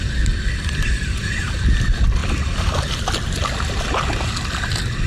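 Spinning reel being cranked steadily to wind in a hooked fish, with a faint whirr and scattered clicks. A heavy low wind rumble on the microphone is the loudest sound.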